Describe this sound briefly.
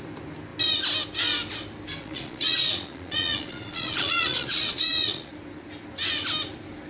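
Aviary birds calling: about ten short, harsh calls at irregular intervals, some in quick pairs, over a steady low hum.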